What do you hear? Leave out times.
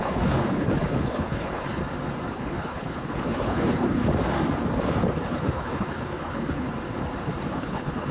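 Scania R730's 16-litre V8 diesel running steadily as the truck drives.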